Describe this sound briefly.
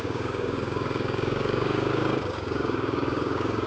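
Yamaha Fazer 250's single-cylinder engine running as the motorcycle rides slowly through town traffic.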